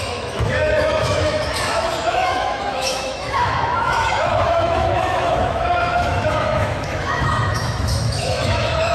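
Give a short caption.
Basketball bouncing on a hardwood gym court during play, with spectators' voices and shouts throughout, echoing in a large hall.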